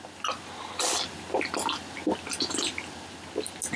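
A man drinking from a styrofoam cup: faint, scattered sips and swallows.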